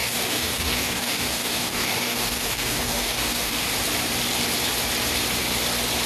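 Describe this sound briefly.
Small waterfall pouring steadily into a shallow rock-edged garden pond, an even splashing rush of water.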